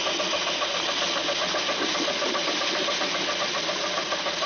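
2.5-inch-scale live-steam narrow-gauge locomotive running, its stack giving a rapid, even chuffing over a steady hiss of steam.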